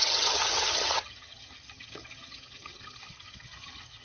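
Fish pieces half-frying in hot oil in a steel kadai: a loud, even sizzle that cuts off abruptly about a second in. After it there are only a few faint clicks over a low rumble.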